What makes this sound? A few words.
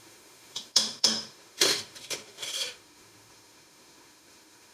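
spoon and pot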